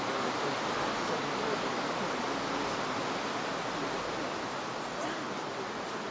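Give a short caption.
Steady, even rushing noise with faint distant voices under it.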